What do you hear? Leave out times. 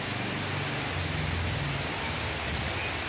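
Heavy rain falling steadily with an even hiss.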